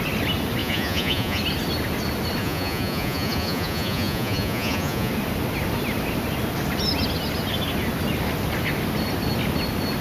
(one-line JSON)
{"date": "2014-02-19 10:00:00", "description": "Lagoaça, Freixo de Espada À Cinta, Portugal Mapa Sonoro do Rio Douro. Douro River Sound Map", "latitude": "41.19", "longitude": "-6.70", "altitude": "196", "timezone": "Europe/Lisbon"}